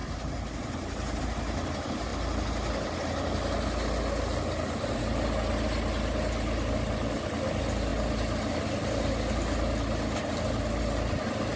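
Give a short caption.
Tractor-driven Bir Singh & Sons multi-crop thresher running steadily while threshing groundnut plants: a continuous mechanical drone of the engine, threshing drum and fan.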